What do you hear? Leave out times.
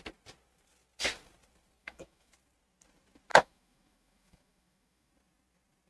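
Scattered sharp taps and clicks on a touchscreen display as its pen tool and colour palette are worked, about eight in all.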